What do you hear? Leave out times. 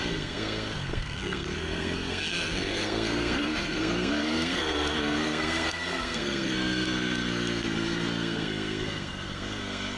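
Dirt bike engine being ridden hard, heard close up from the bike itself: the revs climb and drop back again and again as the rider accelerates, shifts and backs off around the track.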